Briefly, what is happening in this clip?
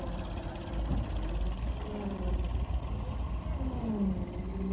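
Diesel farm tractor engine running, its pitch wavering and dipping.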